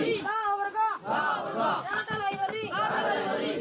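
Many boys' voices reading lessons aloud at once, a loud, continuous chant of overlapping recitation.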